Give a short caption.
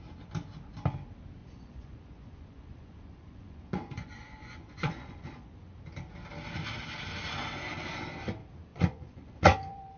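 Thin 1 mm titanium panels of a folding tent stove being fitted into its frame: many light metallic clacks and knocks, with two stretches of scraping as the panels slide into their slots, and a couple of short rings from the sheet metal after a knock.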